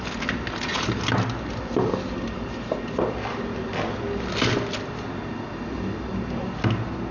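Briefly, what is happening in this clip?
Hands unpacking a smartphone's retail box: scattered light taps and knocks of cardboard and small items set down on a tabletop.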